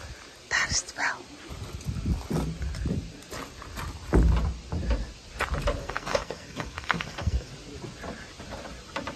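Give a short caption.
Wind buffeting the microphone in irregular gusts, with footsteps on a wooden boardwalk.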